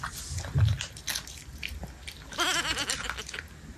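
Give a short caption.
A Bichon Frise biting and crunching pieces of raw napa cabbage, a run of crisp irregular crunches and chewing.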